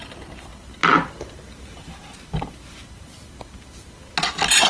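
Handling noises of a halved guava over a wooden cutting board: a soft knock about a second in, a faint tap, then a short scraping rustle near the end.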